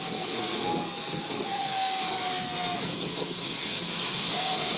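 Large waterfall pouring onto rocks close by, a steady rushing roar of falling water and spray. A thin held tone sounds over it for about four seconds, sinking slightly in pitch, with a brief one near the end.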